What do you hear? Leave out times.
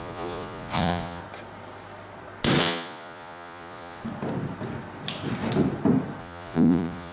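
Knocks and clunks of a cast-iron bench vise and a bar clamp being handled against a wooden workbench.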